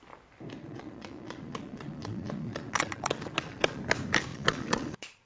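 Running footsteps slapping on pavement, about four a second, growing louder as they come close, over a low rumble. The sound cuts off abruptly about five seconds in.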